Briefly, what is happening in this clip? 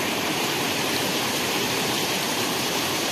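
Mountain stream flowing and splashing over rocks and a small waterfall, a steady, even hiss of running water.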